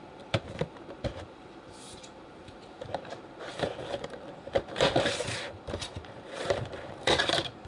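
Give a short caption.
Hands handling a vinyl figure, its clear plastic clamshell insert and its cardboard box: bursts of plastic and cardboard rustling and crinkling, with scattered light clicks and taps as pieces are moved and set down on a desk, and quiet gaps between.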